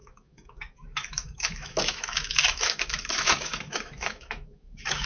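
Foil wrapper of a baseball card pack crinkling and tearing as it is ripped open by hand: a dense crackle in two spells, a longer one and a short one near the end.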